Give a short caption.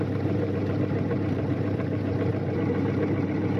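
Electric meat grinder running steadily under load, its motor giving a constant hum as it grinds Parle-G biscuits into powder. A few faint crunches come through now and then.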